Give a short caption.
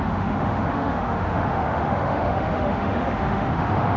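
Steady road traffic from a busy road: cars passing in a continuous wash that swells and fades.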